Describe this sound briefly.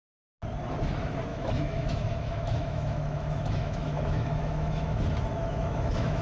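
Indian Railways locomotive running close by: a steady low rumble with a constant whine and a few light clicks and clanks.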